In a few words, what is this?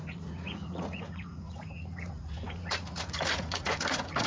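quail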